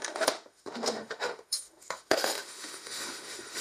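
Small metal camping-stove parts clinking and rattling as they are handled: a quick run of sharp clinks in the first half with one brief ringing note, a loud clink a little past halfway, then softer rustling of a fabric stuff sack.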